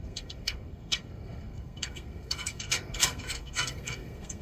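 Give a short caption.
Small metal clicks and rattles of steel carriage bolts, nuts and a hitch bracket being handled and fitted by hand against a mower's frame.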